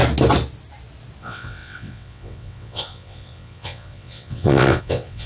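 Handling noise as hands turn a stainless steel tumbler and press small vinyl hexagon pieces onto it: two louder scuffing bursts of about half a second each, one just after the start and one about four and a half seconds in, with a few light taps between.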